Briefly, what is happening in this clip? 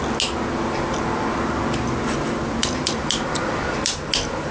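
Sharp little clicks of a plastic-and-metal LED valve-cap light being handled on a bicycle wheel's valve stem.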